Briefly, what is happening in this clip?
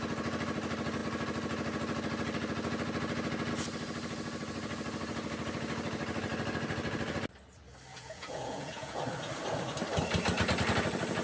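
Small engine of a tank-mounted air compressor running steadily.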